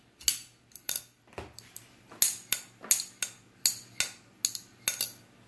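Benchmade 781 Anthem titanium axis-lock folding knife being worked over and over, its lock and ball-bearing blade giving a run of sharp metallic clicks, a little over two a second and unevenly spaced.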